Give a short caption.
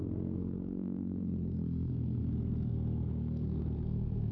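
A vehicle engine running close by, its pitch repeatedly rising and falling as it speeds up and slows down.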